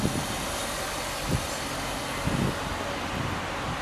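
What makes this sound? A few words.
traffic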